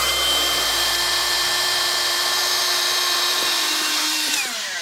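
Handheld electric air pump running with a steady whine, inflating a car-camping air mattress. About four and a half seconds in it is switched off and winds down with a falling pitch.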